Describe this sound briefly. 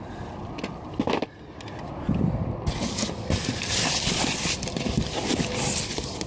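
Paper packing material rustling and crinkling as boxed figures are pulled out of a cardboard shipping carton, with scattered small knocks of boxes being handled.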